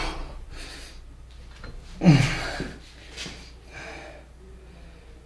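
A man breathing hard and grunting with effort: a sharp exhale at the start and a short grunt falling in pitch a little after two seconds in, with faint handling noise between, as he grips and twists a stuck shaft by hand.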